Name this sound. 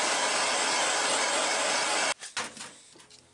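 gas torch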